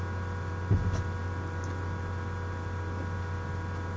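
Steady electrical mains hum with a faint hiss, and one short low thump about a second in.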